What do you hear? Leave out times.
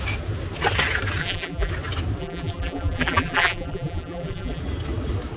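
Water bubbling in a steel pot as dry spaghetti is pushed down into it, with a few sharp clicks of the stiff strands against the pot, over a steady low hum.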